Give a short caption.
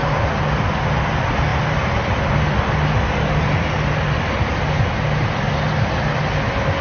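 Chevrolet pickup truck's engine idling steadily, a low even running sound.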